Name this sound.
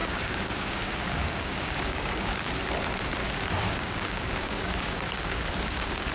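rain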